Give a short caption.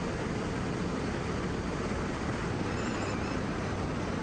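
Ducati Scrambler Sixty2's air-cooled V-twin engine running at a steady cruise under heavy wind rush over the helmet-mounted microphone, ridden gently for break-in.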